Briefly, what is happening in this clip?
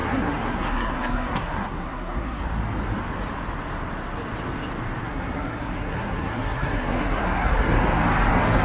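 City street traffic noise at an intersection.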